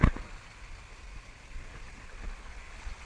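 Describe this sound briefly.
A rider sliding down an open water-slide flume: a steady rush of water and air against the camera.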